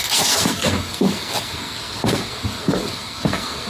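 A brief rustle and clatter, then a few soft footsteps about half a second apart, over a faint steady electrical hum.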